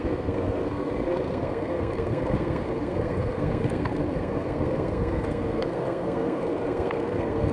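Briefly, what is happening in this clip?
Small electric wheels rolling on an asphalt lane: steady tyre noise with a faint steady hum.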